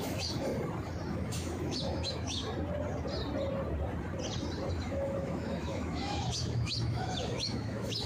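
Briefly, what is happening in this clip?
Small birds chirping in many short, quick calls, with a pigeon cooing low underneath through most of it.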